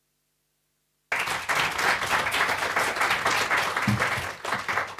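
A small audience applauding, starting suddenly about a second in and dying away near the end.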